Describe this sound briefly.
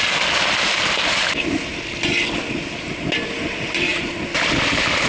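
Meat frying in hot oil in a large wok-style pan, stirred with a metal spatula.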